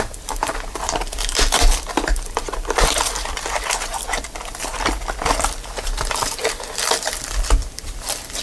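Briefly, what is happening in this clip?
Cellophane shrink-wrap on Topps Gold Label baseball card boxes crinkling and tearing as it is pulled off, with card packs rustling and tapping as they are handled and stacked. Irregular crackles throughout, with a few louder crinkles now and then.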